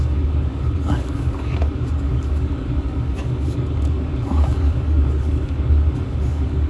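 Steady low rumble of a diesel space heater running, with a few faint clicks from a tool being worked on the oil filter cover.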